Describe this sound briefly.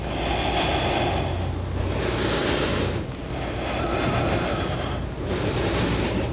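A person breathing steadily and faintly through the nose in a slow in-and-out rhythm.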